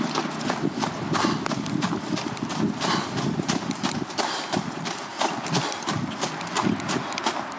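Hurried footsteps crunching on gravel ballast and dry leaves, mixed with the clatter and clack of a moving freight train's wheels and cars on the rails, a dense run of sharp irregular clicks.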